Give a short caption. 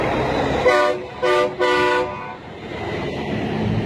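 Semi tractor-trailers pulling away, their diesel engines running.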